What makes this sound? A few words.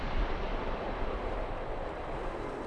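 jet airliner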